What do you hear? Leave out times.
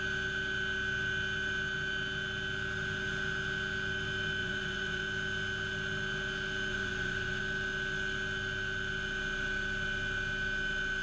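MD500 helicopter's turbine engine and rotor running steadily in flight, heard from inside the cockpit: a constant high whine over a low, faintly pulsing drone.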